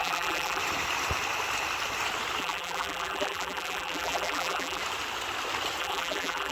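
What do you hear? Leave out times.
A large shoal of fish thrashing at the water's surface in a feeding frenzy, a dense, continuous churning splash.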